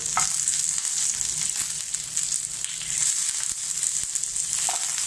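Tempering of mustard seeds, cumin, dried red chilies, green chilies and curry leaves sizzling in hot oil in a nonstick frying pan, stirred now and then with a spatula.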